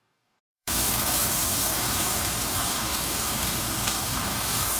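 Beef liver, onions and green peppers sizzling in a frying pan, a steady hiss with a few faint pops that starts suddenly about a second in.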